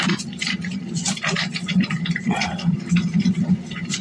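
Tarot cards being shuffled by hand: a run of light, irregular card snaps and taps over a faint steady low hum.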